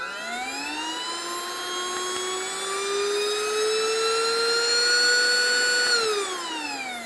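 Greenote GCH01 cordless handheld vacuum switched on with a click, its motor whining up in pitch and climbing further as the boost button raises the suction. About six seconds in it is switched off and the whine falls away as the motor winds down.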